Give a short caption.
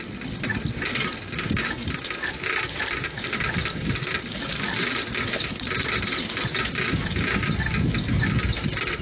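Irregular rattling and clicking from a vehicle travelling over a rough dirt road, over a low uneven rumble that swells and fades.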